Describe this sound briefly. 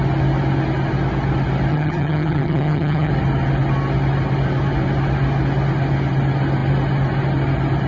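Steady low mechanical hum, a constant drone that does not change in pitch or level.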